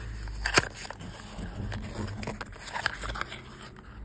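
Small cardboard box being handled and opened and a charging cable pulled out of it: irregular scraping and crinkling of card, with a sharp click about a second in.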